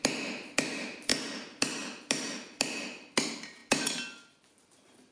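Hand hammer striking a steel slot punch held in hot steel on an anvil, driving a slot through the bar: about eight blows, roughly two a second, each with a metallic ring. The blows stop about four seconds in.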